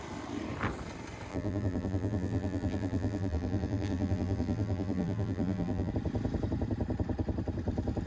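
Motorcycle engine running steadily, loud and close, with a rapid even firing pulse. It comes in suddenly about one and a half seconds in, after a stretch of wind-like rushing.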